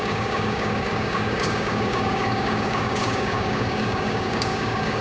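Diesel locomotive engine idling steadily, with a few sharp clicks about every second and a half.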